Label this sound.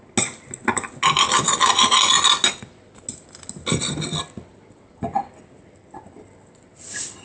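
cutlery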